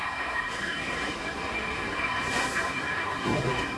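Stockholm metro train's steel wheels squealing on the rails: a steady high-pitched squeal of several tones at once that stops shortly before the end. A short hiss cuts in about two and a half seconds in, and a louder rush of rolling noise follows near the end.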